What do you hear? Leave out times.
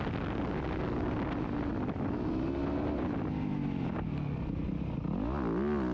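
Yamaha YZ250F's four-stroke single-cylinder engine being ridden hard, its pitch repeatedly rising and falling as the throttle is opened and closed through the corners and gears.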